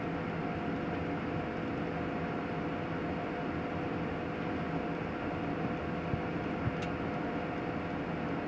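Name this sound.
engine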